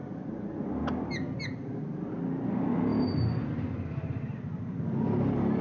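A rose-ringed parakeet gives two quick short chirps about one and a half seconds in, then a brief thin whistle about three seconds in, over a low rumble that swells and fades twice.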